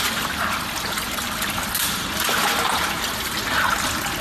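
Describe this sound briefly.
Water trickling and sloshing at the mouth of a culvert clogged with beaver-packed mud and sticks, as a hand digs through the blockage underwater.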